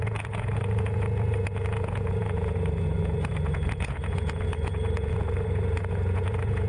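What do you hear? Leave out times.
Yamaha VMAX 1700's V4 engine running steadily under way, with wind and road noise.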